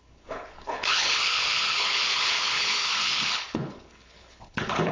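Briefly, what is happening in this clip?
Cordless drill boring a pilot hole into a willow stick.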